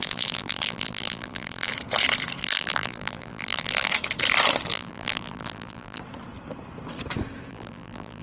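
Foil trading-card pack wrapper torn open and crinkled by hand: a run of sharp crackles for about the first five seconds, then quieter handling as the cards come out.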